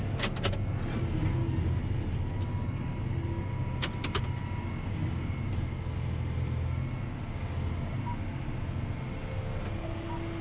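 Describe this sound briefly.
John Deere 7R 210 tractor engine running steadily under load, heard from inside the cab.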